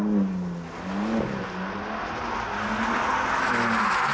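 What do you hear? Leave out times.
BMW M4 Competition's twin-turbo straight-six engine driven hard, its note climbing and falling again and again through the gears.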